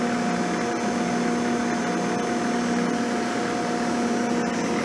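Abene milling machine running a 6-flute end mill through a 20 thou cut across the top of a cast iron straight edge casting: a steady machine hum with a higher whine held over it.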